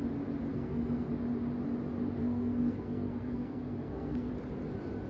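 A steady, low mechanical drone with a held hum, like a distant engine or machine running.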